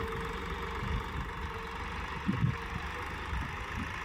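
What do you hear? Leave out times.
John Deere 5405 tractor's three-cylinder diesel engine running steadily under load as it drags a single-tine subsoiler through the ground, with brief knocks now and then.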